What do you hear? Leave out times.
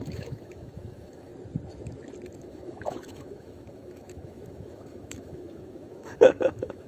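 Handling noise from a freshly caught barramundi being held and unhooked by hand.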